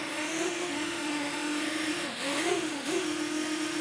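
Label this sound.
drone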